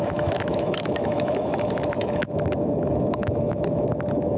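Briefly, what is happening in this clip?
Sur-Ron X electric dirt bike under way on wet pavement.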